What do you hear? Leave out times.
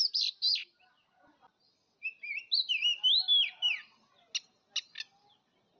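Oriental magpie-robin (kacer) singing. It opens with a rapid run of high notes.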